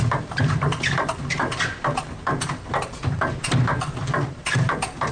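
A table tennis ball clicking back and forth off the rubber bats and the table in a fast rally. Dozens of sharp clicks come at an uneven pace, mixed with duller low thumps.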